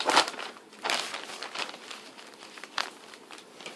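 Wrapping paper rustling and crinkling under the hands as it is pressed and folded around a flat gift, with a few short louder crinkles near the start, about a second in and about three seconds in.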